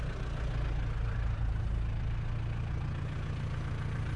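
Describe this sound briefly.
Fendt 308 LSA tractor's diesel engine idling steadily, heard from inside the cab.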